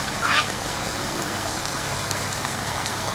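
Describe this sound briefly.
Light rain falling steadily, a soft even patter on leaves and ground, with a few brief isolated sounds standing out now and then.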